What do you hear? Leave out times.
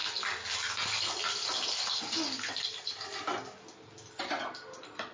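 Hot oil sizzling in a kadai as fried whole eggs are lifted out with a metal spatula, which scrapes and clicks against the pan.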